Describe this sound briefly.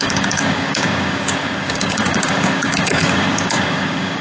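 Computer keyboard typing: short runs of key clicks.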